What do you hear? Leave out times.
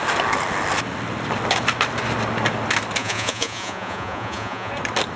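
Skateboards on a concrete ledge and ground.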